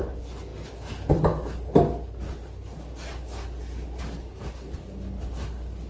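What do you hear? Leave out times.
Dishes being handled at a sink.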